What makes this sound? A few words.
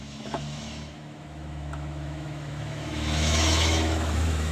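vehicle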